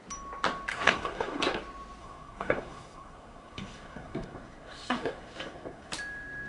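Large paper shopping bag crinkling and rustling in short crackles as it is set down and a hand reaches in past its handles.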